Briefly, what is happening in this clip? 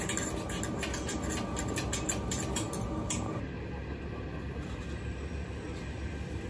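Street food stall at work: a steady low hum of street noise.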